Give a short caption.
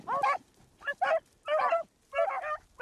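Several beagles baying on a rabbit's scent trail.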